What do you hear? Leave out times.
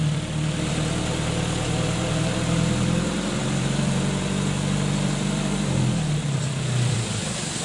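A small dump truck's engine idling.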